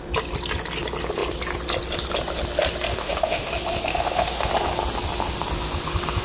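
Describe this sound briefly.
Diet Dr Pepper poured from a can into a large glass jar.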